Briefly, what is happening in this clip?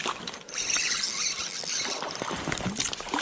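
Water splashing and sloshing as a hooked trout thrashes at the surface close to the bank, with a landing net dipped into the water.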